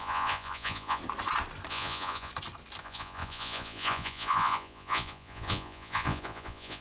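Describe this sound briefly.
Polymer holster and nylon duty belt being handled: rustling of the webbing with irregular plastic clicks and knocks as the holster's clip attachment is worked onto the belt.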